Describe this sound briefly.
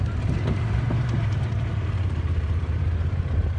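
Engine running steadily with an even, low hum.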